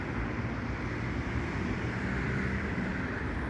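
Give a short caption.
Steady city road traffic: cars driving along a multi-lane street, a continuous noise of engines and tyres.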